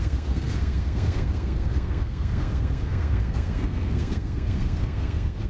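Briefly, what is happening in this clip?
Freight train hopper cars rolling past close by: a loud, steady low rumble with the wheels clicking and clacking on the rails.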